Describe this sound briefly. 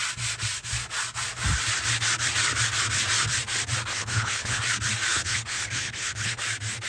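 Hand sanding of wooden plank stair treads with a sheet of abrasive paper.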